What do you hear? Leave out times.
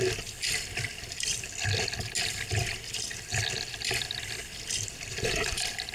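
Sea kayak paddle strokes splashing and dripping.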